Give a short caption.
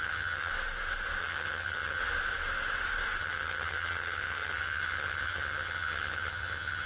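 Peugeot Speedfight 2 two-stroke scooter ridden at a steady speed: wind buffeting a helmet-mounted camera.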